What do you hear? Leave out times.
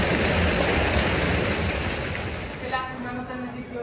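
Fountain jet splashing into its pool.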